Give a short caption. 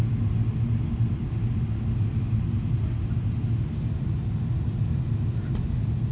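Steady cabin noise inside a Boeing 777-300ER on descent with the flaps extended: an even low rumble of engines and rushing air.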